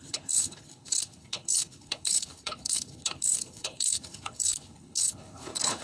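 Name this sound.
ratchet wrench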